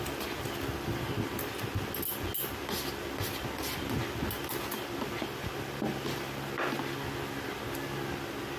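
Metal spoon and fork clicking and scraping inside an instant noodle cup, with eating mouth sounds, as a run of short sharp clicks; the two loudest come about six and six and a half seconds in. A steady low hum lies under it all.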